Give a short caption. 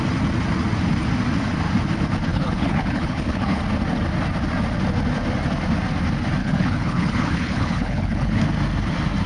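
Steady road traffic and vehicle engine noise with a heavy low rumble.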